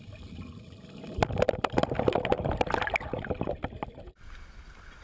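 Water splashing and gurgling, heard through a camera held just under the surface. A dense run of sharp knocks and splashes starts about one and a half seconds in and cuts off abruptly about four seconds in, leaving a quieter wash of water.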